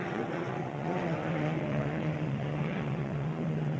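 Unlimited hydroplane at racing speed, its piston aircraft engine giving a steady drone with a low hum that holds one pitch.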